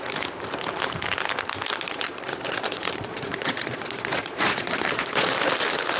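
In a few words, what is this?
plastic packaging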